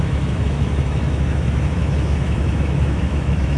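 BMW Z4 roadster's engine idling steadily while its power-folding hardtop closes.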